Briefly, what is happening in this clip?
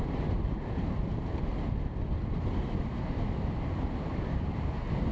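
Steady, loud wind rumble on a helmet-mounted camera's microphone from riding at racing speed on a road bicycle.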